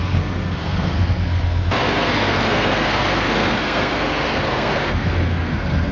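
Stretch film shredding plant running: steady machine noise with a deep hum. From about two to five seconds in the hum drops out, leaving an even hiss, then the hum comes back.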